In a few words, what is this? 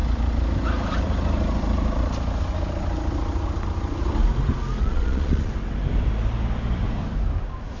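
car; broom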